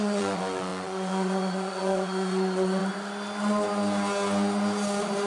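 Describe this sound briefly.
Dual-action orbital sander running steadily against the aluminum of a snowmobile tunnel, sanding out scuffs before polishing.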